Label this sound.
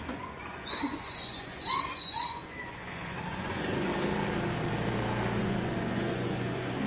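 hair clipper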